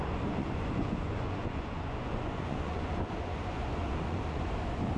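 Steady low rumble and running noise of a moving passenger train, heard from aboard.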